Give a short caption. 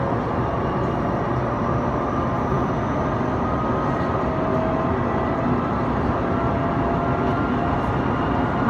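Odakyu 2000 series electric train heard from inside the carriage, pulling away from a station.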